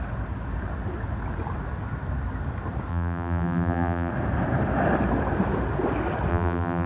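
Small sea waves lapping and washing against shoreline rocks, swelling into a louder wash about halfway through. Wind rumbles on the microphone throughout.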